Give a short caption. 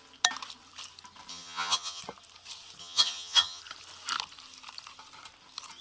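Metal spoon stirring a wet mix of sliced shallots, garlic and chilies in a glass bowl.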